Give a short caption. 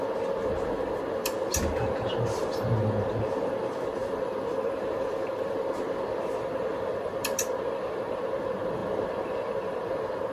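Antenna rotator motor running steadily with a hum as it turns the satellite Yagi antenna back to its park position after the pass.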